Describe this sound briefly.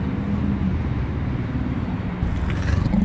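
Dense city traffic heard from above: a steady low rumble of many engines and tyres.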